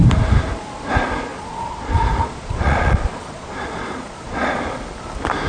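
A person breathing close to the microphone, a short breath roughly every second, after a brief low handling thump at the start.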